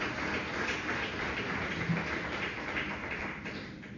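Audience applause that fades out near the end.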